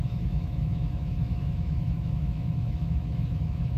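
Steady low background rumble with a faint steady hum above it.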